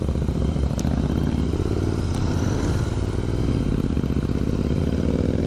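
Motorcycle engines running steadily at road speed, with another motorcycle riding close alongside; a dense, even engine note over a constant hiss of road and wind noise.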